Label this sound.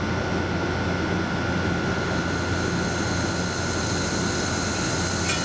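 electric locomotive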